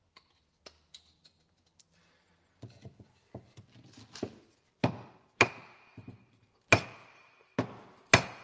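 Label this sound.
hammering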